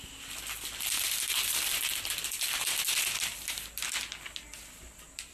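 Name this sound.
cellophane wrapping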